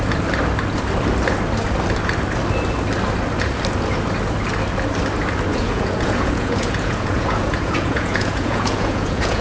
Strada Postăvarului, Brașov, Romania - 2020 Christmas in Brasov, Transylvania - A Suprisingly Calm Street
It was Christmas yesterday, so I took a walk through the historical city centre. Despite the pandemic there were many people on the streets. Yet as usual, they pack the "main street" of sorts (think Oxford Street in London) but a couple of steps away there's a parallel street which is almost empty so you can hear rain drops and roof drainpipes. Recorded with Superlux S502 Stereo ORTF mic and a Zoom F8 recorder.
România, 25 December 2020, 17:55